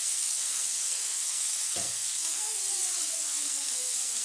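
Chopped tomatoes sizzling steadily in hot oil in an aluminium kadai, softening under salt. There is a single knock about two seconds in.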